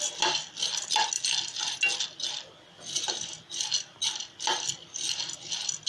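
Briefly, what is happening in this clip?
A metal spoon stirring dry roasted chana dal (Pandharpuri dal) in a nonstick kadhai with no oil, lightly roasting it on medium gas. The dal grains rustle and scrape across the pan.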